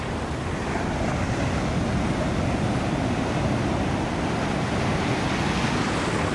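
Ocean surf breaking and foam rushing up the sand close to the microphone: a steady wash of churning water that swells as a wave comes in.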